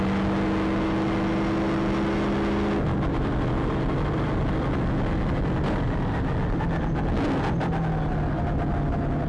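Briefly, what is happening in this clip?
V8 Supercar's V8 engine running hard and loud, heard from inside the cockpit. Its note climbs in pitch and breaks off at each gear change or lift, several times over.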